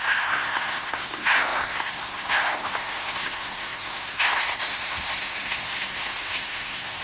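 Hot oil sizzling steadily in a deep pan as lumps of moong dal bonda batter are dropped in by hand and deep-fry, with a few brief splashy sounds as batter goes in during the first half.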